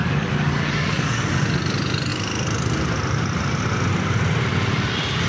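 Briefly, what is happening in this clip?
Street noise with indistinct voices and passing vehicles.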